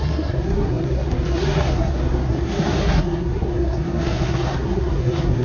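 Car engine and tyre noise from inside a moving car on an asphalt road: a steady low rumble with a constant hum, and the road hiss swelling briefly a few times.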